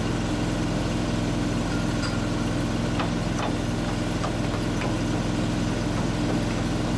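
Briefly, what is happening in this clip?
An engine running steadily at idle without change.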